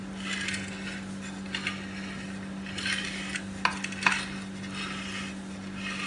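A serving spoon pressing and scraping cooked biriyani rice against the inside of a clay pot in several short scrapes, with two light knocks about four seconds in. A steady low hum runs underneath.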